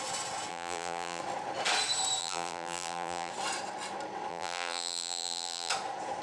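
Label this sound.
drill press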